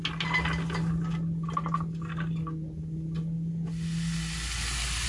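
Shredded beetroot strips tipped from a bowl into a frying pan with olive oil, a scatter of soft wet squishes and light clicks. About three and a half seconds in, a steady sizzle of the beets frying in the hot oil takes over.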